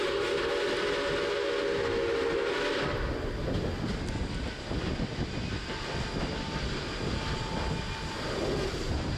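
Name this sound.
steam whistle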